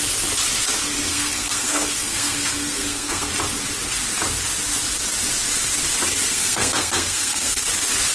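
Chopped onions and tomatoes sizzling as they fry in a pan, stirred with a steel perforated skimmer ladle that clinks and scrapes against the pan, with a few louder knocks about seven seconds in.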